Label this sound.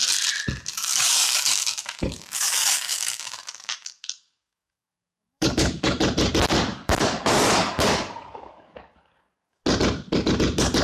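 fireworks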